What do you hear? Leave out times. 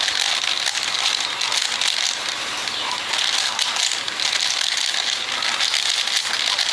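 A DaYan + MF8 4x4 speedcube being turned by hand: fast runs of plastic clicking and clacking as the layers turn, in bursts with short pauses, over a steady hiss.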